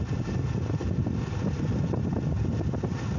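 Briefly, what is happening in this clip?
Motorcycle engine running steadily under way on a rough unpaved road, with wind and road noise.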